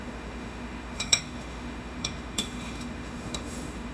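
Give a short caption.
Metal spoon clinking against plates: about ten light, irregular clinks, each with a short ring.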